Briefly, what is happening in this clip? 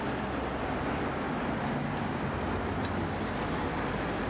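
Steady city traffic: engines and tyres of passing cars and buses.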